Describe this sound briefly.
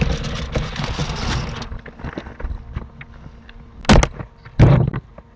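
A homemade sewer camera working along a sewer pipe: scattered clicks and knocks.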